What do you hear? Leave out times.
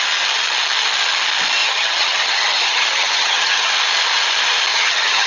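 Loud, steady high-pitched hiss like static noise, unchanging throughout.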